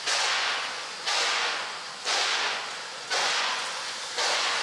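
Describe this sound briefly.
Nickel Plate Road 765, a 2-8-4 Berkshire steam locomotive, working out of the yard with its train.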